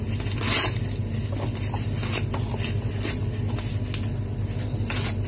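Paper being torn by hand into small pieces: a handful of short rips, the loudest about a second in.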